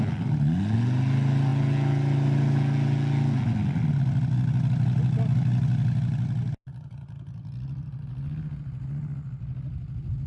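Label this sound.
model aircraft engine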